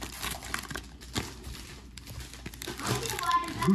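Foil trading-card pack wrappers crinkling in short, irregular crackles as they are pulled open by hand. A voice is heard briefly near the end.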